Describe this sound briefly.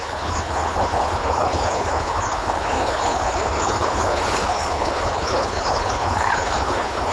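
Steady outdoor background rush with a low hum beneath, and a few faint, short, high chirps scattered through it.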